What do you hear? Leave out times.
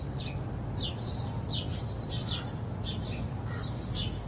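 Birds chirping continuously in quick, repeated high chirps, over a low steady hum of distant traffic.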